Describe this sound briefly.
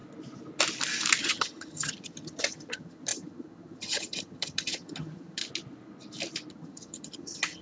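Crinkling and tearing of a trading-card pack wrapper in irregular bursts, with small clicks and rustles of cards being handled, over a faint steady hum.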